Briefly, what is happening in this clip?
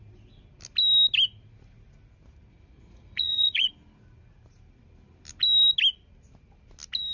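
Caged prenjak calling.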